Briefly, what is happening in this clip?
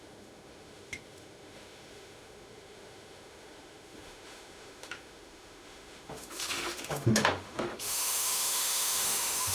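Home kitchen work: dishes and a pan clattering.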